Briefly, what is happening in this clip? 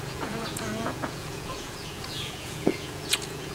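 Farmyard ambience.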